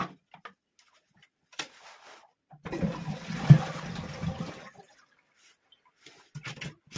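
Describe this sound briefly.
Plastic parts of a concealed toilet cistern's flush-plate frame and push rods clicking and knocking as they are handled.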